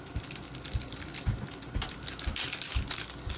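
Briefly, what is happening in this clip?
Thin plastic wrapping crinkling and rustling in the hands as it is peeled off a small pin.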